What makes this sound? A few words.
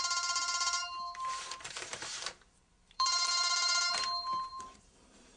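telephone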